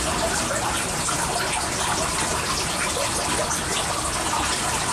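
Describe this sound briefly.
Steady trickling and dripping of running water, an even splashy hiss that holds level throughout.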